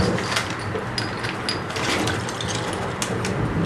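Small metal suppressor parts clicking against each other and a plastic zip-lock bag crinkling as the parts are handled, over a steady low hum.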